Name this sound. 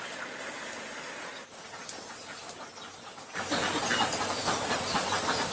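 goose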